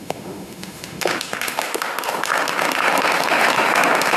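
Audience applause, many hands clapping, starting about a second in and building in loudness.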